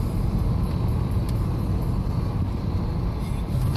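Steady road and engine noise heard from inside the cabin of a moving car, a low, even rumble.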